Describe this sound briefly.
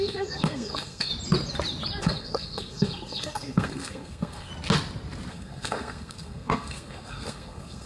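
A soccer ball being juggled with the outside of the foot, each touch a sharp kick.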